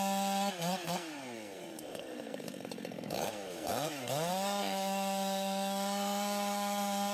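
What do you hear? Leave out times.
Husqvarna 61 two-stroke chainsaw idling steadily.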